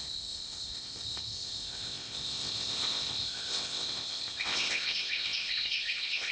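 Rainforest insects droning steadily at a high pitch. About four seconds in, a quick run of short, repeated chirps joins them for a couple of seconds.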